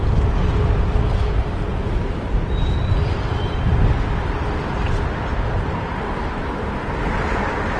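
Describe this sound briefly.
City traffic heard from a moving bicycle: wind rumbles steadily on the microphone, and a Vienna tram runs close alongside on its tracks.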